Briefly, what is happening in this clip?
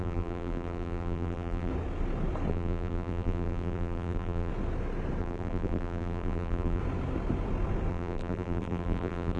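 Old jeep driving on a paved road: a steady engine and road rumble heard from inside the cabin.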